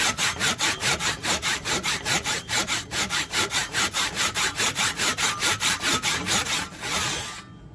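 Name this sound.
hand saw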